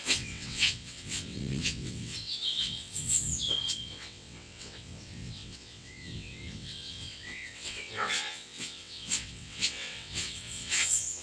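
Footsteps and small knocks, irregular and fairly quiet, with a bird chirping a few times about two and a half to three and a half seconds in.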